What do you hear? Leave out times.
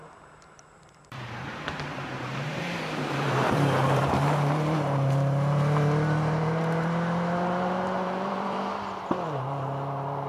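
Rally car BMW E36 318is with its four-cylinder engine, passing close at speed.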